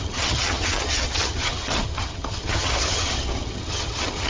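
Large ink-soaked calligraphy brush dragging and sweeping across paper: a quick run of short, hissy bristle scrapes.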